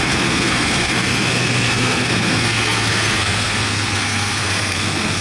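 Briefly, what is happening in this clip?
Motorcycle engine running at road speed, heard from the bike with wind rushing over the microphone.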